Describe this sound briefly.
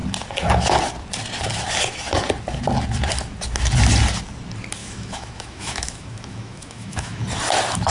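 Paper and cardboard being handled and folded by hand around a cardboard tube: intermittent rustling and crinkling with scattered light clicks, and a couple of sharp knocks.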